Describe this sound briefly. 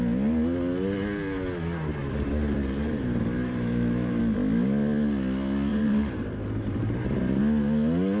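A 2019 Husqvarna TE 300i two-stroke dirt bike engine being ridden, revving up and dropping back again and again as the throttle is worked.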